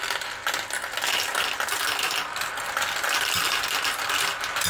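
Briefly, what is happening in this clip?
Glass marbles rolling and clattering through a plastic marble run, many of them circling together in its large funnel bowl.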